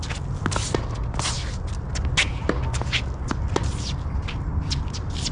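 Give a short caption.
Tennis groundstroke rally.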